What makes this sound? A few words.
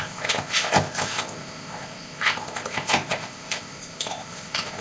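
plastic casing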